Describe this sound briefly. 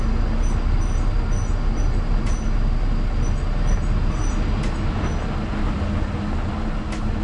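A car driving on a rough dirt road: steady engine and tyre rumble, with occasional knocks from stones and bumps.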